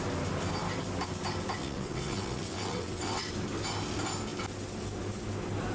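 Wire-fed (MIG/MAG) welding arc crackling and sizzling steadily, over a low steady hum from the welding machines.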